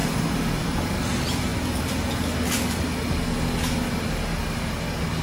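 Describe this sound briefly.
A vehicle engine idling: a steady low hum, with a few faint ticks over it.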